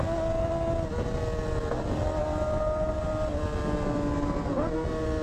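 A vehicle engine running hard at speed, a steady note that dips briefly in pitch and recovers a few times, over a heavy low rumble.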